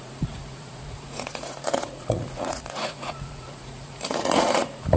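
Knife crunching through boiled-then-deep-fried pork belly with a crisp crust, on a cutting board: several bursts of crackling as the blade breaks the crust, with a dull knock of the knife on the board near the end.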